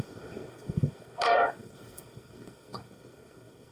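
A short, loud breathy sound from the fly tier, lasting about a third of a second, about one and a half seconds in, over faint small ticks and knocks of hands working thread on a hook held in a fly-tying vise.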